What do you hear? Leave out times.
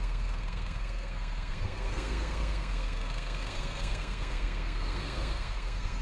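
Go-kart engine running under throttle with a constant low rumble, its pitch rising and falling through the corners.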